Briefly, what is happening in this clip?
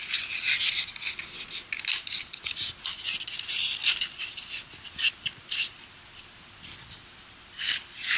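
Cardboard box and inserts of a Samsung Galaxy Note 10+ being handled and unpacked: irregular rustling and scraping, with scattered light clicks and knocks.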